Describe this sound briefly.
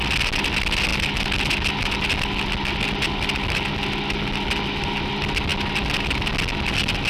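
Motorboat engine running steadily at speed while towing a tube, with a steady rushing noise over it.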